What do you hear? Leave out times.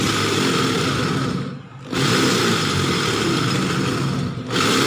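Electric hand drill boring through a steel square tube, with a bit resharpened on a cheap drill bit sharpener.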